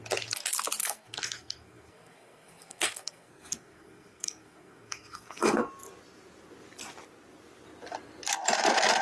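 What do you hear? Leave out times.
Crinkling and clicking as a foil-wrapped packet is handled and opened.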